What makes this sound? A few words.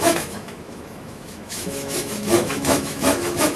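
pruning saw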